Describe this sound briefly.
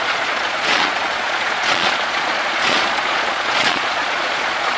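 Dense, steady splashing and churning of a huge mass of farmed catfish thrashing at the pond edge as they feed on pellets.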